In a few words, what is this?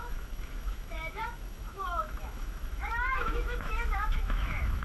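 voices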